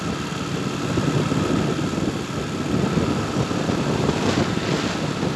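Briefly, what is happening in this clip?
Motor scooter riding along with its small engine running and wind rushing over the microphone.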